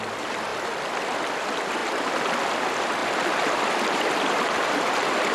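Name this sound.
water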